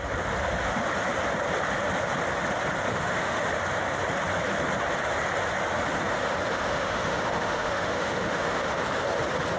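Small rocky hill burn running steadily, a constant rush of water over stones that fades out near the end.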